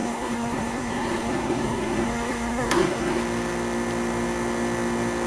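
Steady mechanical hum made of several held pitches, unchanging throughout. A brief faint sound comes about three seconds in.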